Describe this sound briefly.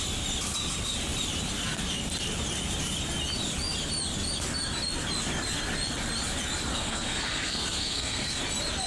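A large flock of laying-duck ducklings peeping all together, a dense steady chorus of high chirps.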